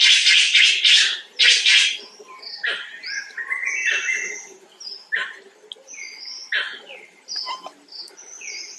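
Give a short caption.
Forest birds calling: scattered chirps.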